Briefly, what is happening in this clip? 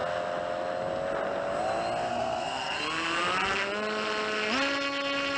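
Electric motor and pusher propeller of an FX-61 flying wing heard from its onboard camera.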